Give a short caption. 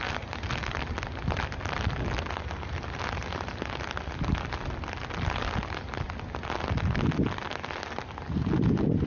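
Steady rain hiss with many sharp drops ticking on an umbrella over the microphone.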